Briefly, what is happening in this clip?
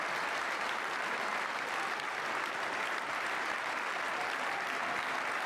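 A crowd applauding in a large hall: a long, unbroken round of clapping at a steady level.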